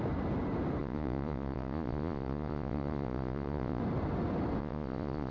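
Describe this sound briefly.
Twin electric motors and propellers of an Eachine Airloader RC plane running steadily at cruise throttle in flight, under a heavy rush of wind.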